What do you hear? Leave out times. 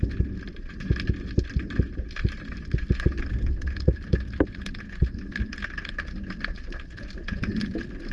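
Underwater sound picked up by a diving camera.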